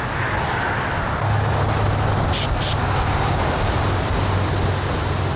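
Two short hissing sprays from an aerosol can, about a third of a second apart, over a steady low hum in the background.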